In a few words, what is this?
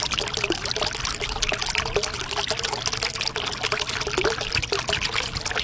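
stream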